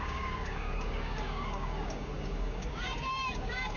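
A vehicle's engine and road noise give a steady low rumble from inside the car cabin. Over it, people's voices call out in long, wavering shouts, loudest about three seconds in.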